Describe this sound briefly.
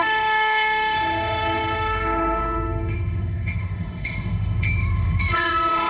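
Air horn of an EMD GP40-2 locomotive, a Nathan Airchime P3 listed with its number 1 chime dead, sounding the grade-crossing signal: long, long, short, long.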